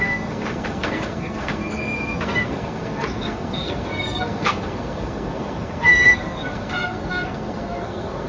Voie Romaine, Saint-Georges-lès-Baillargeaux, France - Château deau
MS SCHOEPS/ MicroMic/ ZOOM H6